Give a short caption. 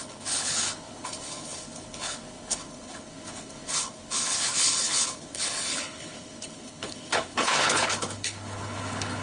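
Flour-coated pork slices frying with a light sizzle in a nonstick frying pan, with wooden chopsticks clicking and scraping against the pan as the pieces are turned.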